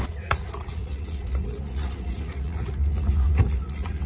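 A few sharp clicks and light scrapes of a screwdriver working plastic clips and bolts loose from the underside of the bumper and splash guard, over a steady low rumble.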